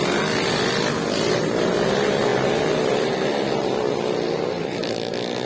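Several four-valve underbone motorcycles racing on a muddy dirt track, their small four-stroke engines revving hard together. The engine sound eases off slightly near the end as the bikes pull away.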